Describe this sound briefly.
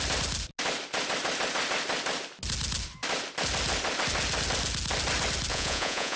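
Automatic rifle fire in repeated rapid bursts.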